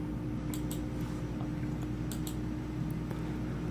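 A few faint computer mouse clicks, some in quick pairs, over a low steady hum of room tone.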